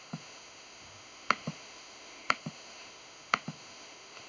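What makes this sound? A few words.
computer click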